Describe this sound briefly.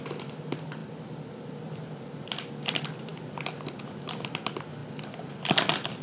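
Thin plastic packaging bag crinkling and crackling as a squishy is unwrapped from it, in quick rustling bursts.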